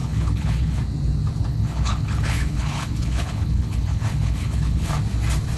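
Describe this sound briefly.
Handling noise of a Kydex-and-horsehide hybrid holster being fitted onto a belt at the small of the back: scattered rubbing, rustling of clothing and a few light clicks of the plastic and clips, over a steady low hum.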